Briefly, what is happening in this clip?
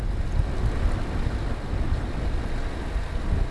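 A car driving, with a steady low rumble of engine and road noise.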